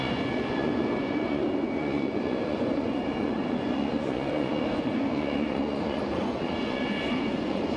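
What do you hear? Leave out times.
Four-engine VC-137 (Boeing 707) jet on its takeoff roll at full thrust and climbing away, a loud, steady engine roar throughout.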